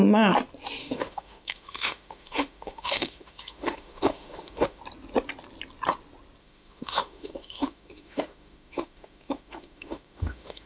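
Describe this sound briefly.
Close-up eating sounds: a person chewing grilled pork and crisp fresh greens, with many small, irregular crunches and wet clicks.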